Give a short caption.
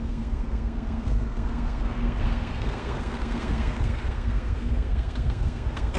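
Steady low rumble of wheels rolling over brick paving and wind on the microphone, with a steady low hum and a couple of faint knocks late on.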